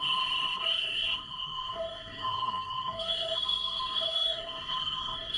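Ambulance's two-tone hi-lo siren, switching evenly between a higher and a lower note, each held about half a second.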